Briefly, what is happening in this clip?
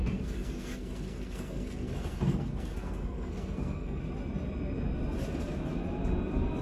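Luas light-rail tram running along its track, heard from inside the car: a steady rumble of wheels on rail.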